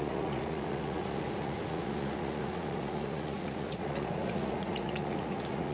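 Steady restaurant-kitchen noise: a machine hum under a rushing, water-like hiss, with a few light clinks about three and a half to five and a half seconds in.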